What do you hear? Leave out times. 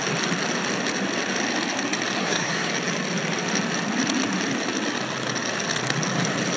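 Model train running along its track: a steady mechanical whirr of the motor and gearing with a high whine, and scattered sharp clicks from the wheels.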